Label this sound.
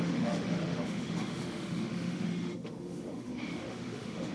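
jet engine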